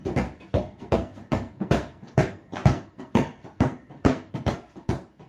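A football (soccer ball) dribbled with one hand like a basketball on a hard floor, bouncing steadily about two and a half times a second.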